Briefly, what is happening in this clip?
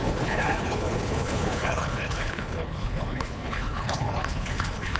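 Skateboard wheels rolling on rough asphalt, with repeated clacks and knocks of boards popping and landing, under voices of onlookers calling out now and then.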